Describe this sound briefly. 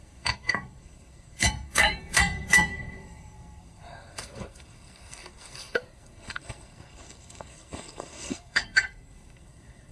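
Hammer blows on steel.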